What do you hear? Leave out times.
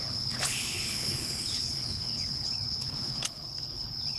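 Steady, high-pitched drone of insects, crickets by the sound of it, over a low outdoor hiss.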